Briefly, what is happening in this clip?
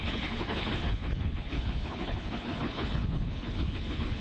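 Steam-hauled train passing, with a steady rumble of locomotives and coaches on the rails.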